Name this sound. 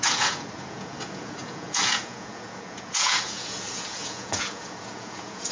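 lighter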